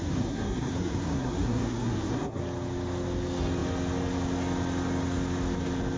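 A 20 hp outboard motor running steadily at cruising speed, pushing a small boat along, with wind and water noise.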